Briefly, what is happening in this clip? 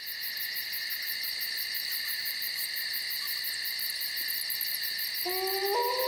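Steady high chirring of an insect chorus, with a fine rapid pulse.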